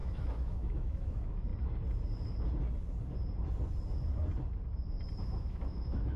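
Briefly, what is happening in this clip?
Echizen Railway train running, heard from inside the car.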